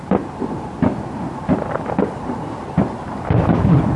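Aerial fireworks bursting: an irregular string of a dozen or so sharp bangs and pops, with the loudest cluster about three seconds in.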